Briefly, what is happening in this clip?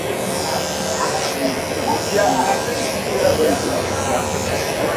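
Andis Pulse ZR II cordless dog clipper with a stainless steel attachment comb, running with a steady buzz as it is drawn through a doodle's coat. Voices are heard in the background.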